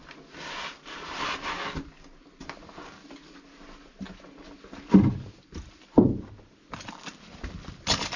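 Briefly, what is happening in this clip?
Footsteps crunching and scuffing over rubble and debris on an uneven tunnel floor.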